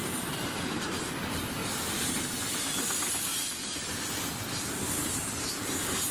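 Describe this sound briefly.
Double-stack container train cars rolling past close by: a steady, loud rumble of steel wheels on rail with clicking over the rail joints.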